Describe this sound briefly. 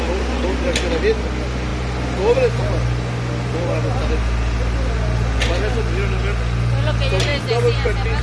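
Several people talking and arguing in Spanish over a loud, steady low rumble that swells and dips.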